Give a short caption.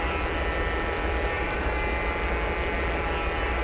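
O scale three-rail model train running along its track, heard from a car riding on the train: a steady whine from the drive motor and gears over a constant rumble of wheels rolling on the rails.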